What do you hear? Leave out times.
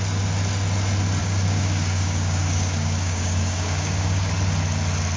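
International Farmall 806 tractor's six-cylinder diesel engine running steadily under heavy load while it pulls and drives a forage harvester chopping standing corn. Black smoke pours from its stack, the sign of how hard it is working.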